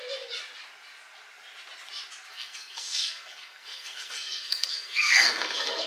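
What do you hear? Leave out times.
Young cockatiel calling again and again with short chirps and scratchy calls.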